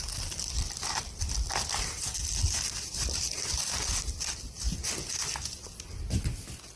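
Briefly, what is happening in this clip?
Dry conifer needles, twigs and forest litter crackling and rustling as a hand works around a porcino (Boletus edulis) and pulls it out of the ground.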